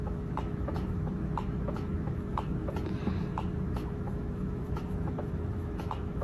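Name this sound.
ticking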